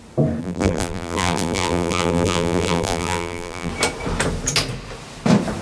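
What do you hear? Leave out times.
Elevator car door and landing door being opened by hand at a floor.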